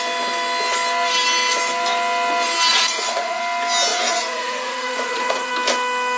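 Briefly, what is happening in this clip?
Pine bed slats being handled and laid in a wooden frame: irregular wooden knocks, clatters and rubbing as boards are set down and shifted. A steady humming tone continues underneath.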